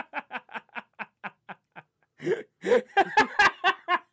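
People laughing: a quick run of short, even ha-ha pulses, then a louder, fuller burst of laughter about two and a half seconds in.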